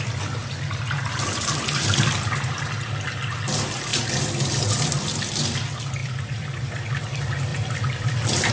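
Tap water running into a stainless steel sink, the stream splashing over a young chimpanzee's hands as it rubs them under the flow, with a steady low hum underneath.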